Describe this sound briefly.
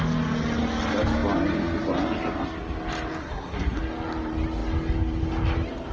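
Propeller-driven engine of a 2.7 m Pilot-RC 330 SV aerobatic model plane droning in flight overhead.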